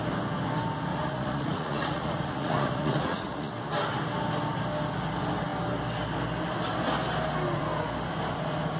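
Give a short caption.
Demolition excavator's diesel engine running steadily.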